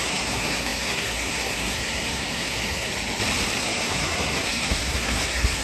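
Steady outdoor background hiss, such as wind across the microphone, with a faint tap near the end.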